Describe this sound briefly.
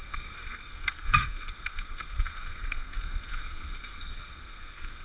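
Riding a bicycle down a rough dirt trail, heard from a helmet-mounted action camera: a steady low rumble of wind and jolting, with scattered clicks and knocks from bumps.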